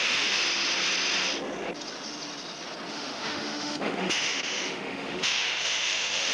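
A semi-automatic metal-cutting machine tool at work: a loud, rough hiss of cutting with a steady machine drone under it. The hiss drops back a little under one and a half seconds in and swells again a few times.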